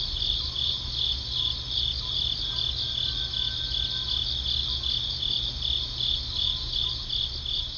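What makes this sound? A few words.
insects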